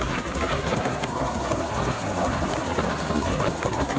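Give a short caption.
Gyrocopter in flight: steady engine and rotor noise heard from inside the cockpit.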